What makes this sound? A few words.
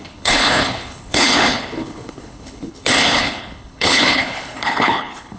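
blacksmith hammer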